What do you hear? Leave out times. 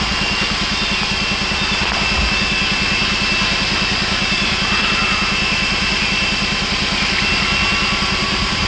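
Steady diesel engine rumble of CP Rail MLW locomotives working a freight train slowly out of a tunnel.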